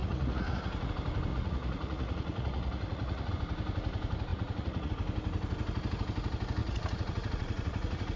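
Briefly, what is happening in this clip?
Kawasaki KLX300 dual-sport motorcycle's single-cylinder engine idling steadily.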